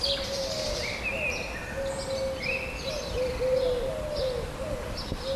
Nova Gorica, Slovenija, Ledinski Park - Pričja Budnica